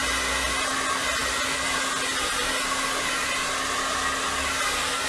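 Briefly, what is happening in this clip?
Handheld hair dryer running steadily close over wet acrylic paint, a constant rush of air with a steady motor hum.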